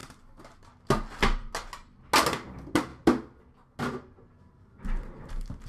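A metal hockey card tin being handled, opened and emptied, with its packs set down on a glass shelf. It makes a string of about nine sharp clicks and knocks, the loudest about two and a half seconds in.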